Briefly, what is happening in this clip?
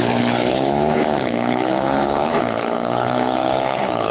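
Honda Tiger drag bike's single-cylinder engine, bored up to 300cc, running steadily.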